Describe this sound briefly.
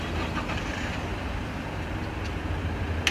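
Steady road traffic noise of passing cars.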